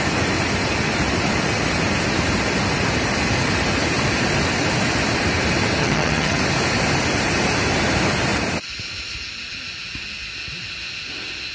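Rocky forest stream rushing over stones, a steady hiss of running water. About eight and a half seconds in it cuts off suddenly to a quieter, steady background hiss.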